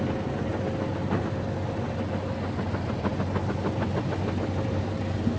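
Snack pellet production line machinery running with a steady mechanical hum. A quick run of light ticks comes through about halfway in.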